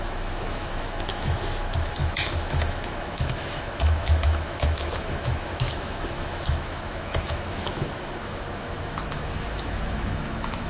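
Typing on a computer keyboard: irregular keystrokes, with one sharper tap about two and a half seconds in, thinning out to a few scattered clicks later on.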